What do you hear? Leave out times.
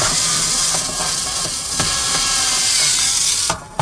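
Cordless electric screwdriver motor and gearbox whirring as it backs out the Phillips screws of a laptop's bottom cover. It runs in long stretches with a few brief stops, and its whine dips in pitch now and then as the load changes.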